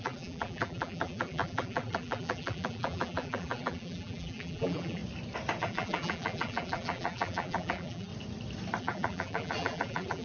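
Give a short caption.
Kitchen knife slicing green pepper and onion on a plastic cutting board: rapid, even strokes in several runs with short pauses between.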